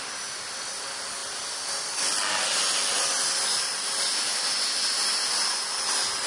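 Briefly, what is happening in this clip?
ALZRC 450-size electric RC helicopter flying overhead.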